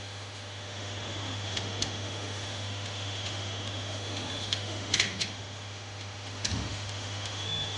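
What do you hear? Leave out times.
Small irregular clicks, taps and scrapes of a screwdriver on a switch's terminal screw and plastic housing as a wire is tightened in, over a steady low hum.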